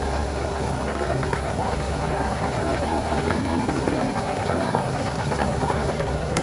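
Chicken curry bubbling at a rolling boil in a pan on the stove: a steady bubbling with many small pops.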